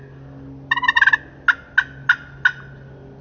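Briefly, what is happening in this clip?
Wild turkey calling.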